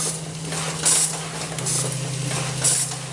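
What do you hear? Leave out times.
MCB (circuit breaker) automatic assembly machine running.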